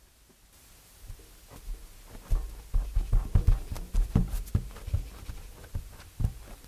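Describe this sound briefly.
Kinetic sand crunching under flat palms pressing down on it.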